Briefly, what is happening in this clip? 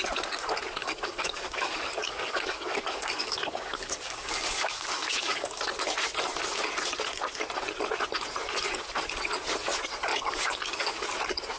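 Close-up chewing and wet mouth sounds of people eating steak: a steady run of small crackly, smacking clicks.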